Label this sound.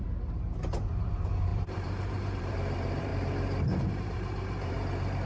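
truck engine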